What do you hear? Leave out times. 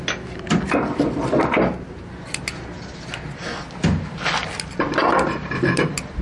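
Scissors snipping excess rubber flash off moulded motorcycle wheel hub rubbers by hand. Irregular short snips and clicks, with a few louder cuts now and then.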